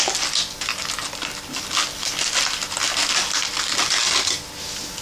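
Plastic MRE cracker pouch crinkling and crackling irregularly as hands open it and pull out the cracker, thinning out near the end.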